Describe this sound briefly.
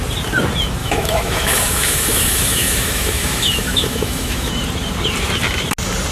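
Farmyard chickens.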